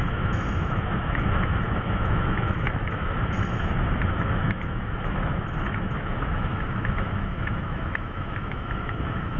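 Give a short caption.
Yamaha NMAX 155 scooter ridden at around 70–80 km/h: steady wind rush on the microphone mixed with engine and road noise.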